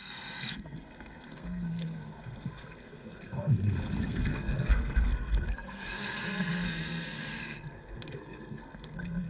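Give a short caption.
Scuba diver breathing underwater through a regulator.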